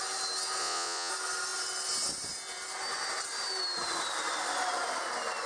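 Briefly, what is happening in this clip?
Evolution dry-cut metal chop saw, its carbide-tipped blade cutting through flat steel strap: a loud, steady cutting noise.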